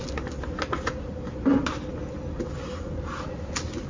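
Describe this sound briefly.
Blue painter's tape being pulled off its roll and pressed around a box of 18650 cells.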